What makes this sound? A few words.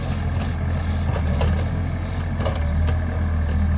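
diesel engine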